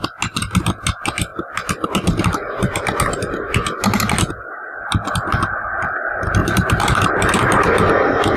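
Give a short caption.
Computer keyboard being typed on quickly, a fast run of key clicks as word after word is entered.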